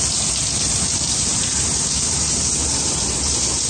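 Shower running: a steady hiss of water spraying from a wall-mounted showerhead.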